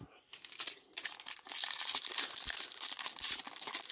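Plastic-foil wrapper of a trading card pack crinkling and tearing as it is opened: a rapid crackle that starts about half a second in and grows denser and louder partway through.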